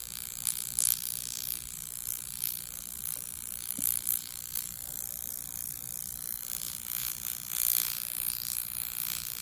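Oxylift high-frequency facial wand running as its glowing glass electrode glides over the skin: a steady high hiss broken by irregular crackling snaps, the small sparks that she calls a little electric shock.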